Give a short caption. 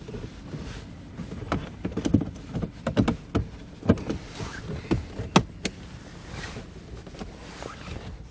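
Plastic dashboard trim and the radio panel being handled and pressed back into place, giving scattered knocks, snaps and rattles.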